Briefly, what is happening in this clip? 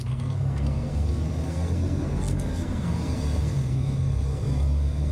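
Steady low engine and road rumble of a moving vehicle, heard from on board.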